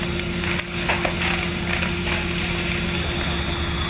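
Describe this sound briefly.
A fire engine running steadily with a constant low hum, under the hiss of a hose spraying water onto burning wooden pallets.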